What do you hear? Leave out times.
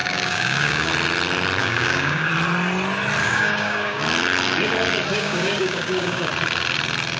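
Several demolition-derby compact cars' engines revving up and down as they maneuver and ram each other.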